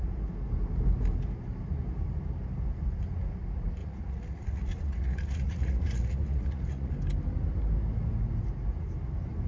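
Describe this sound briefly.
Car driving along a town road, heard from inside the cabin: a steady low rumble of engine and tyres.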